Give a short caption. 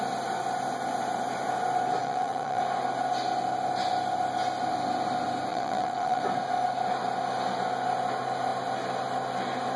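Fanuc-controlled CNC lathe running a cut under flood coolant: a steady machine whine with a hiss of coolant spray.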